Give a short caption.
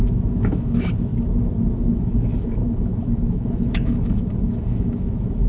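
Car engine and road rumble heard from inside the cabin, easing off gradually as the car slows.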